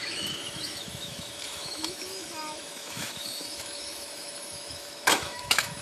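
Toy monster truck clacking onto asphalt, a few sharp hits about five and a half seconds in. Children's voices are faint under a steady hum.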